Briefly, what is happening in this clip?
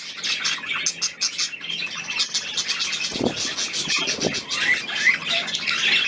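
Many budgerigars chattering and chirping together, a dense, continuous twittering full of quick clicks.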